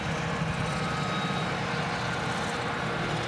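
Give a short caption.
Claas Jaguar 970 forage harvester's MAN V8 engine running steadily under load while chopping sorghum, a dense drone with several steady tones above it. The tractor hauling the trailer alongside adds its engine to the drone.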